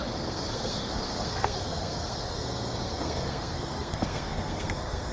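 Steady outdoor background of flowing creek water and wind, with a constant high insect buzz and a few faint clicks.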